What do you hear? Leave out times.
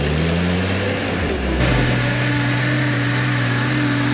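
Old Willys and Kaiser Jeep engines working up a steep, rutted dirt trail, the revs rising and falling over and over as the Jeeps crawl over the ruts.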